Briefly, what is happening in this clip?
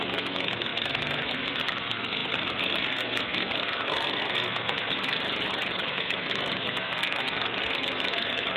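An engine running steadily under a loud, even rushing noise, unchanging throughout.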